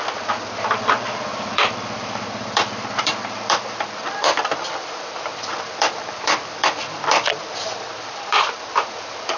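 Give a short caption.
Sharp clicks of a tube table lamp's push-button switch on its plastic base, pressed repeatedly at an uneven pace, some clicks coming in quick pairs.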